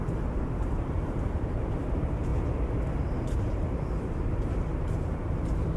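Steady low rumble of urban outdoor background noise, with a few faint, irregular high clicks.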